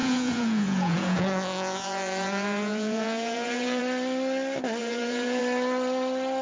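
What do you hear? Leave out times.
Rally car engines revving hard through the gears at full throttle, with several cars in turn.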